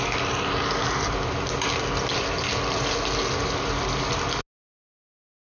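Cubes of soy-based vegetarian spare rib sizzling in hot cooking oil in a stainless steel pan, with a few light clicks. The sizzle cuts off suddenly about four and a half seconds in.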